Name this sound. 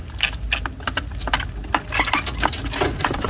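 budgie chick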